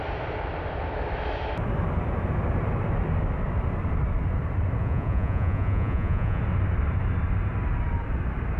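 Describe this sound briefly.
Rolls-Royce Trent XWB turbofans of an Airbus A350: the steady jet noise of an A350 landing and touching down.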